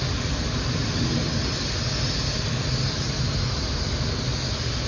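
Steady background noise: a low rumble under an even hiss, with no distinct sound standing out.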